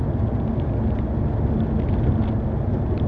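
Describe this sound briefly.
Car driving on a gravel road, heard from inside the cabin: a steady low drone of engine and tyres with a constant hum, and occasional faint ticks.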